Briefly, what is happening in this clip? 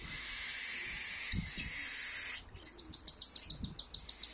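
A hand-fed young cockatiel making its raspy, hissing food-begging call.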